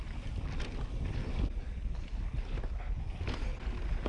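Wind buffeting the microphone during a fast mountain-bike descent on a dirt trail, over the rumble of the tyres and the bike rattling across bumps, with a few sharper knocks.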